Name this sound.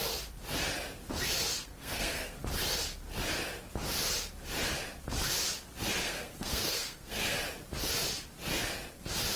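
breathing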